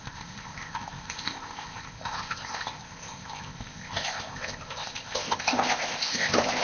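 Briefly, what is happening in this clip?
Water trickling and splashing as a hooked catfish struggles at the surface of shallow water.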